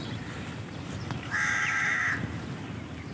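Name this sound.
bird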